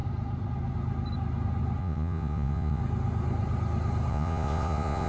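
CN diesel-electric freight locomotive approaching with its train, its engine running steadily and getting gradually louder as it nears, with a faint steady whine above the engine sound.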